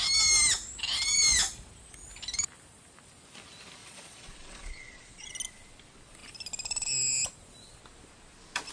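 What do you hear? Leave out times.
Central American spider monkey calling.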